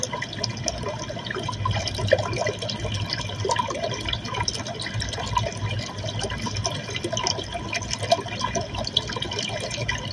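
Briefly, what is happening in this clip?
Running water in a freshwater aquarium: a steady stream of small splashes and drips.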